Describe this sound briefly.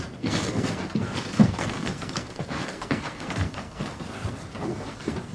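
Clothing rustling, shuffling steps and soft knocks of people handling and lifting someone.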